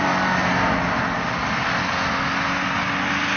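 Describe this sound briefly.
2022 Toyota GR86 with its 2.4-litre flat-four engine driving past on a race track: a steady engine note with tyre and wind noise that builds as the car passes.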